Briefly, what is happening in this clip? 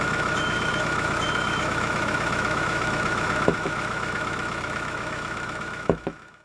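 Steady vehicle engine idling.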